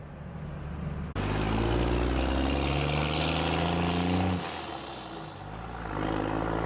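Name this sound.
truck engine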